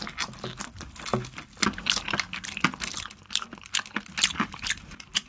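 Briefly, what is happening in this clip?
Close-miked chewing and crunching of rainbow candy covered in sugar sprinkles: a dense run of crisp crackles, with a couple of brief pauses.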